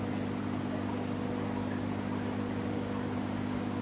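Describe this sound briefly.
A steady electrical hum with several fixed tones under a constant hiss, unchanging throughout.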